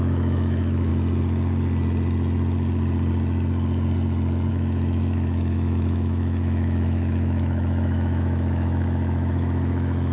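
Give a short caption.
Oliver 1655 tractor's diesel engine running steadily under load while pulling a cultimulcher, heard close up from the operator's seat.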